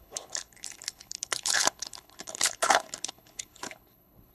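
Baseball card pack wrapper being torn open and crumpled by hand: a quick run of crinkling, crackling rustles that thins out near the end.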